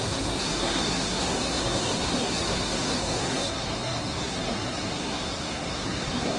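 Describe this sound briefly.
Steady hissing hum of a large aircraft assembly hall, from ventilation and machinery.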